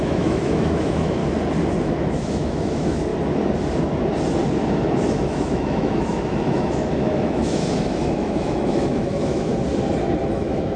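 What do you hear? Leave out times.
Stockholm Metro C14 subway train heard from inside the car while running at speed: a steady running noise of wheels on rail.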